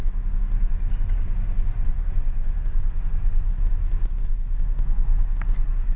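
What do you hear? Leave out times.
Car engine running with a steady low rumble, heard from inside the cabin.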